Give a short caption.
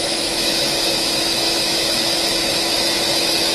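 Shop vacuum running steadily with a constant hum, its hose sucking up sawdust from a freshly routed slot in a wooden panel.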